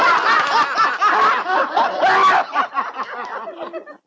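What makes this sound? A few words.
laughter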